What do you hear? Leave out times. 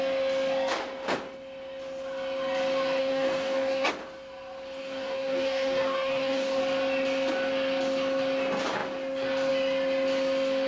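Fish-processing machinery running with a steady drone and constant hum, broken by about five sharp bangs; after each bang the sound drops away and slowly swells back up.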